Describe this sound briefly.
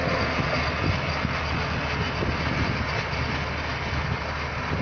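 John Deere 5405 tractor's diesel engine running under load as it pulls a rotavator through the soil.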